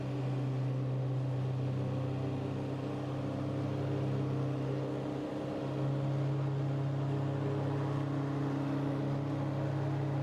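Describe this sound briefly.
Tractor engine and a 12-foot Woods Turf Batwing rotary mower running steadily while cutting tall, damp grass: an even mechanical drone that shifts slightly in pitch now and then.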